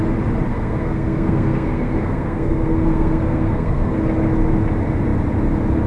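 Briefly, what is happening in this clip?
Steady engine drone with several held humming tones.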